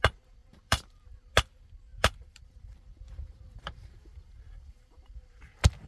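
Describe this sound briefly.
Hammer striking stone to split it into flat slabs.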